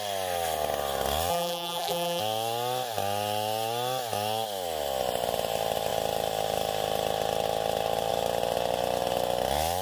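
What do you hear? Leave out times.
Stihl MS070, a big single-cylinder two-stroke chainsaw, running at high revs while ripping lengthwise along a coconut palm log.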